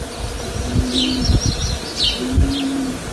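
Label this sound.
birds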